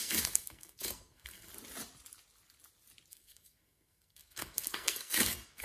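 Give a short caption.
Hands kneading, squeezing and folding a thick glossy slime mixed with clay.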